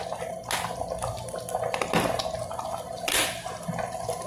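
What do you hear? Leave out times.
A handheld metal-faced grater knocked against the rim of a nonstick frying pan to shake off grated cheese: a few single taps.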